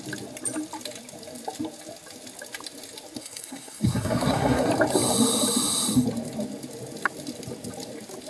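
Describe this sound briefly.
Scuba diver's regulator breathing underwater.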